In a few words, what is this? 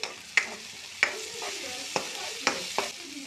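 frying food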